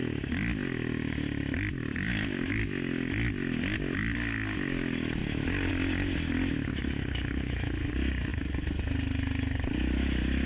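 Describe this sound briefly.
Yamaha Raptor 700 ATV's single-cylinder four-stroke engine through an aftermarket Alba Racing full exhaust, revving up and down on a trail ride, with a few sharp knocks and scrapes from the machine over the ground.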